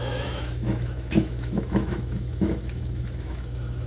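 A few light taps and soft rustles as chopped fresh parsley is pinched from a small ceramic bowl and sprinkled over spaghetti in a pan, over a faint low hum.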